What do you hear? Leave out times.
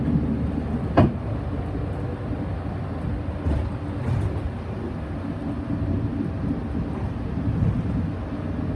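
Solaris Urbino 15 city bus heard from inside at the front while driving: steady engine and road noise.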